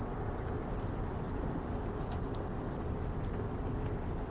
Wyszynskiego, Szczecin, Poland
City center ambiance.